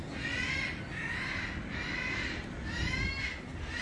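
A bird giving a series of harsh, cawing calls, about one call a second.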